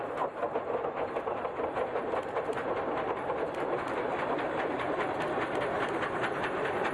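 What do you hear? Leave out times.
Passenger train rolling over a timber trestle bridge: a continuous clickety-clack of steel wheels over rail joints.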